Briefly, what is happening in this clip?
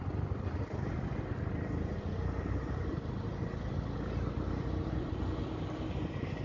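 Small engine of a three-wheeled auto-rickshaw running steadily under way, heard from inside the open cab, with the tyres running over a rough gravel road.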